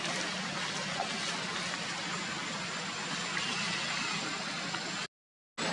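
Steady outdoor background hiss with a few faint clicks, broken by a brief dropout to silence near the end.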